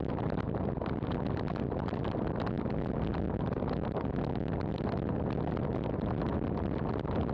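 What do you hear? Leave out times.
Wind buffeting the microphone of a camera mounted on a road bike descending at around 50–60 km/h: a steady rushing noise with constant fine crackle.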